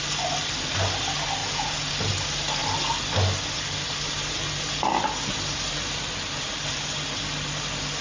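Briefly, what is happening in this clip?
Ground chili spice paste poured into hot oil in a wok, frying.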